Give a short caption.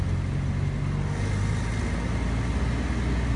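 Steady low drone of a car moving in slow traffic, its engine and road noise heard from inside the cabin.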